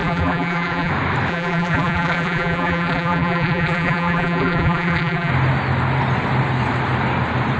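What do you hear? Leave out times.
A motor vehicle's engine running, heard as a low steady hum over outdoor traffic noise.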